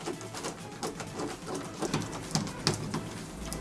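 Screwdriver working the screws of a doorknob loose, with irregular small metallic clicks and scrapes.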